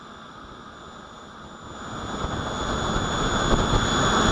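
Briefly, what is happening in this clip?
Twin JetCat P120 model gas turbines running, heard through the model's onboard camera.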